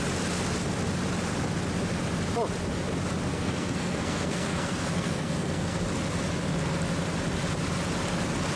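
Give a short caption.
A fishing boat's engine running steadily underway, with water rushing past the hull and wind buffeting the microphone.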